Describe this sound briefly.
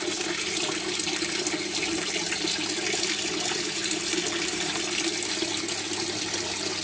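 Water running steadily and splashing into a goldfish tank, like a filter or pump outflow falling onto the surface.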